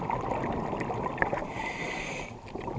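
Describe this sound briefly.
Underwater sound picked up by a diver's camera: a steady crackling water noise.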